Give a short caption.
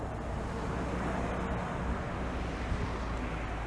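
Airbus A320-214 with CFM56 jet engines at takeoff thrust as it lifts off and climbs away.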